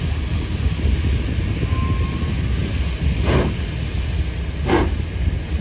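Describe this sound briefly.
Steam locomotive GWR Modified Hall 6990 'Witherslack Hall' starting away: a loud steady hiss of steam from its open cylinder drain cocks.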